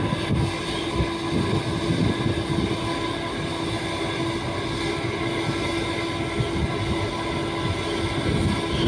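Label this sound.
excavator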